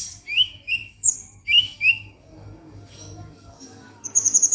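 Caged kolibri ninja sunbird calling: short, sharp 'ngek' notes, some in quick pairs, in the first couple of seconds. After a pause it gives a fast run of very high, thin notes near the end.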